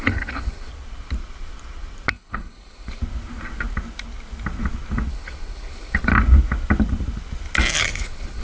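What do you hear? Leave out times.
Climbing rope and hardware knocking, clicking and scraping against a cedar trunk.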